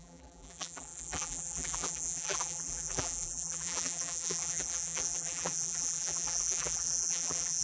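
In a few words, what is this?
footsteps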